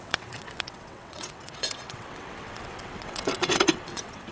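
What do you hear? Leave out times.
Wood campfire crackling, with many small sharp pops and snaps scattered throughout.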